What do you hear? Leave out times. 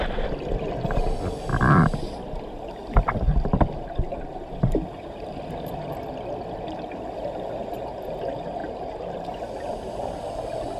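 A scuba diver's regulator breathing recorded underwater.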